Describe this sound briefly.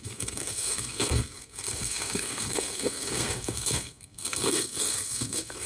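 Clear plastic shrink wrap being slit, torn and peeled off a padded fabric case.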